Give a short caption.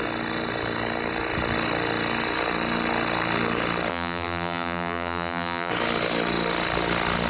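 500-size electric RC scale UH-1H Huey helicopter hovering low, running on a freshly replaced main shaft bearing: its rotor blade noise comes with a steady high-pitched motor whine and a lower steady hum.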